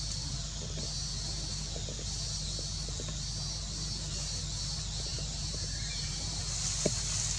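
A steady high-pitched insect chorus with a chirp repeating about twice a second, over a steady low hum. Soft rustles of animals moving on dry leaves, with a sharp tap about six and a half seconds in.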